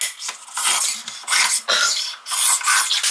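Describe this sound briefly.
Steel knife blade being handled on a stone surface plate.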